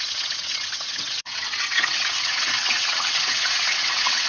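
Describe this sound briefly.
Hot oil frying in a wok.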